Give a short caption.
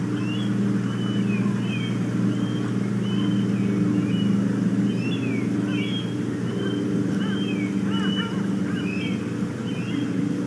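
Birds chirping and calling repeatedly with short, high whistled notes, over a steady low hum.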